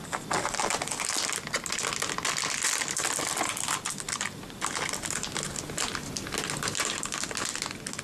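Clear plastic wrapper crinkling and crackling in irregular bursts as a photo-printer ink cassette is taken out of its bag.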